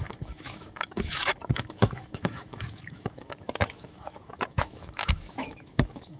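Close-up eating sounds: wet chewing and lip smacks as a person eats rice and pork gravy by hand, with fingers squelching and scraping rice on the plate. A quick run of sharp clicks and smacks throughout.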